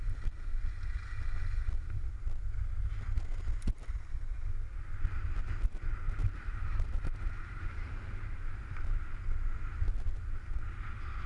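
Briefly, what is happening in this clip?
Wind buffeting the microphone of a camera on a skier moving downhill, a heavy low rumble throughout, with a rushing hiss of skis sliding on snow that swells and fades several times.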